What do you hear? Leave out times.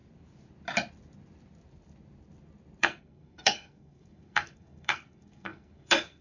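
Metal spoon clinking against a ceramic plate while curry, egg and rice are mixed.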